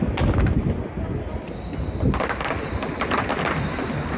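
Voices of a street crowd following a Mazu pilgrimage procession, with a couple of sharp pops right at the start of the kind made by firecrackers along the route.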